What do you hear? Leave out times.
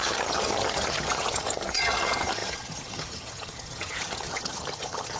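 Prawn curry in coconut-milk gravy bubbling and popping at a boil in an aluminium wok.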